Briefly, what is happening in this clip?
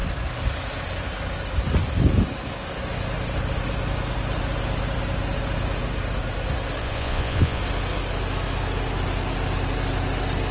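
Mercedes-Benz Atego 1530's four-cylinder diesel engine idling steadily, growing gradually louder.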